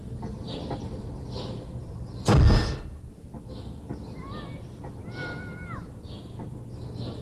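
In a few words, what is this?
crack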